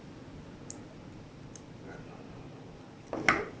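Small magnetic spheres clicking faintly as they snap together between the fingers: a few light clicks, with a slightly louder one about three and a half seconds in.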